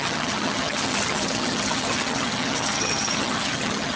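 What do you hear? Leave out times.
Small boat's motor running with a steady hum while the hull moves through the water, with water and air rushing past throughout. A few brief high chirps stand out over it.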